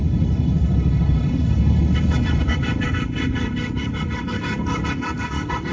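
Motorcycle engines running and revving as the bikes pull away one after another. From about two seconds in, a steady high-pitched tone rises above them.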